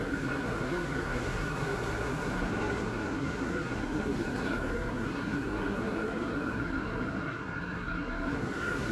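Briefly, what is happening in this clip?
Dirt late model's V8 engine heard from inside the cockpit at racing speed, loud and continuous, with the pitch wavering as the driver works the throttle through the turns and a steady high whine over it.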